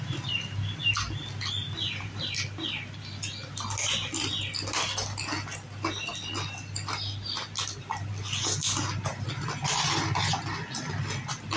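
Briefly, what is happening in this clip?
Close-miked chewing and crunching of dahi puri: crisp fried puri shells and sev broken up between the teeth with yogurt, in irregular crackles and clicks.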